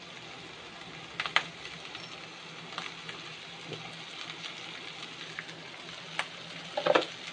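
Gentle, steady sizzling of boiled rice and vegetables frying in a non-stick pan, with a few sharp clicks and knocks of a steel spoon against the pan, the loudest cluster about seven seconds in.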